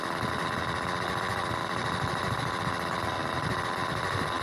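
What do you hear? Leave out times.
A powered roadworks machine runs steadily with a rapid hammering pulse.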